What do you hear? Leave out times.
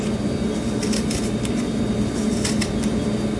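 Lemon rind being cut off the fruit with a blade.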